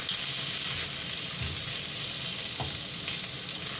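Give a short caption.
Chunks of pork cartilage sizzling steadily as they sear in a frying pan, with a few sharp clicks as long cooking chopsticks turn the pieces against the pan.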